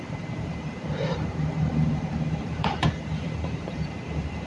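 Two sharp computer mouse clicks in quick succession about two and a half seconds in, over a low, steady background hum.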